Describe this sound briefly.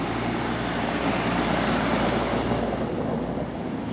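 A vehicle passing on the cobblestone street.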